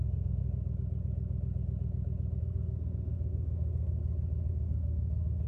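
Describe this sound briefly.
2021 Ram 1500 Rebel's 5.7-litre Hemi V8 idling steadily through a muffler-delete exhaust, still cold from a cold start, with a deep, low exhaust note.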